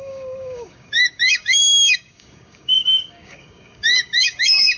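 White-bellied sea eagle calling: loud, rapid series of repeated sharp notes in three bursts, the last about four seconds in. In the first second a steady lower held tone, a whistle or drawn-out call, sounds under them.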